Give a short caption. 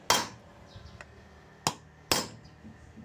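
Irregular sharp metallic taps and clinks as metal parts of a spin-dryer motor are fitted and knocked into place by hand.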